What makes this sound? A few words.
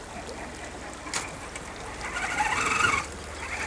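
RC car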